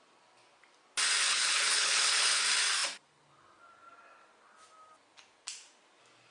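A handheld electric power tool runs in one loud burst of about two seconds, starting and stopping abruptly. A few small handling clicks follow.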